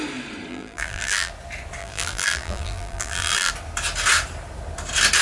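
The miter saw's blade winds down in a falling whine just at the start, then a hand file rasps in short, separate strokes, about eight of them at an uneven pace.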